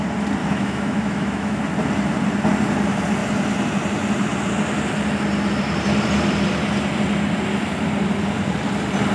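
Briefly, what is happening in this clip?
Diesel engines of heavy construction machinery, a crane and a tracked excavator, running steadily with a continuous low drone.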